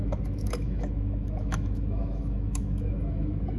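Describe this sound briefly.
Irregular plastic clicks and rattles as ignition coil packs and their plug connectors are unplugged and handled, so they can be swapped between cylinders. A steady low hum runs underneath.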